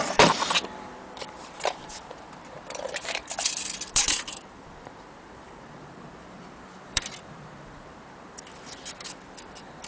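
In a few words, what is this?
tape measure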